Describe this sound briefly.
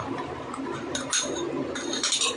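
Metal spoon stirring in an aluminium pressure cooker, with scattered irregular clinks and scrapes against the pot's side over a steady background.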